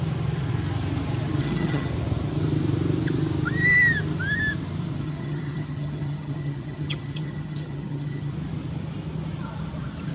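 Steady low outdoor rumble with two short, arched, whistle-like animal calls about three and a half seconds in, the second one shorter, and a few faint sharp clicks a few seconds later.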